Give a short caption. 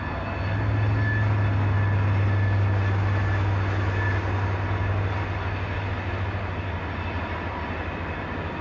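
Two 422 class diesel-electric locomotives, with EMD two-stroke V16 engines, working an oil train past.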